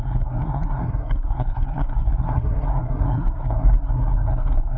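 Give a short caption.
Motorcycle engine running under way with steady wind noise.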